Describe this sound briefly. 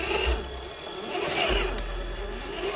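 Electric motor and gear drive of a Traxxas TRX-4 Bronco scale RC crawler whining as it crawls over rock.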